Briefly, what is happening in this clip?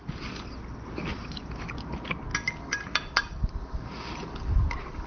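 Close-up chewing of crunchy raw snap peas, an irregular run of wet crunches, with a few light clinks of a metal fork on a ceramic plate.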